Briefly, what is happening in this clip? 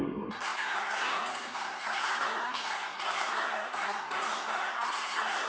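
Table tennis ball in a rapid multi-ball drill: a quick run of sharp clicks as the ball is struck with backhand 'tear' (反手撕) topspin strokes against no-spin or light-topspin balls and bounces on the table.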